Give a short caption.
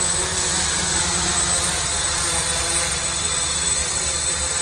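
Quadrotor drone flying, its electric motors and propellers giving a steady buzz.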